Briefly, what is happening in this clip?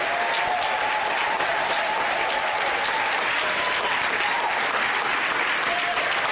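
An audience applauding in a steady round of clapping.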